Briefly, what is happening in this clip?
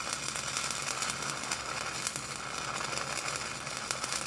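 Stick welding arc from an 8010 cellulose electrode running a cap pass on steel pipe: a steady, unbroken crackle and sizzle.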